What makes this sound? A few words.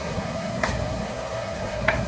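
engine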